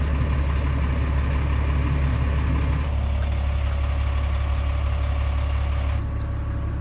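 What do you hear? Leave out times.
An engine idling steadily: a constant low drone.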